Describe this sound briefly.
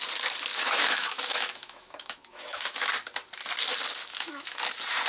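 Thin sheet material being handled, crinkling and crackling irregularly.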